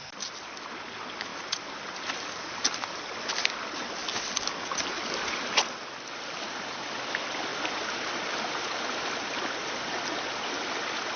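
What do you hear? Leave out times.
Steady rushing of a flowing river.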